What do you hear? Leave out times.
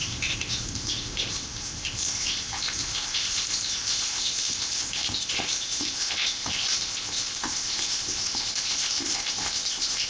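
Chopped ginger and garlic sizzling in hot cooking oil in a frying pan, a steady hiss with scattered crackles and pops as the pieces are sautéed.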